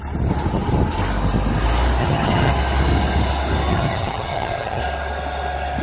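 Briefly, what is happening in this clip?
A BC404 40 hp tractor's diesel engine running under load while pulling a plough.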